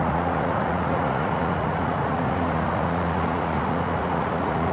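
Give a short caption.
Class 60 diesel locomotive hauling a train of hopper wagons, its eight-cylinder Mirrlees engine running with a steady low drone as it approaches.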